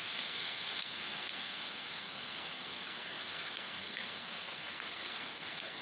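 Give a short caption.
Steady high-pitched hiss of a forest insect chorus, with a few faint short ticks.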